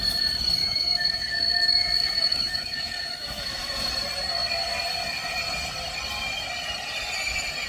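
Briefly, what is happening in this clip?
Container freight train's flat wagons rolling past at close range, a continuous rumble of wheels on rail with a high, steady squeal over it.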